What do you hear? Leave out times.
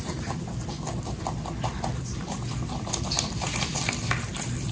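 Two rabbits chewing dandelion leaves.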